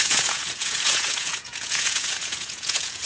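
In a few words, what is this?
aluminium foil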